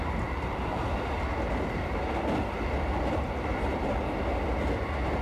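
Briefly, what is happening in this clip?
JR Kobe Line commuter train running at speed, heard from inside the carriage.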